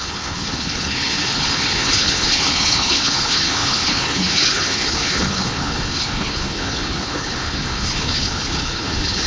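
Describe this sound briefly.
GWR 5700-class pannier tank locomotive L92 arriving with a train of coaches.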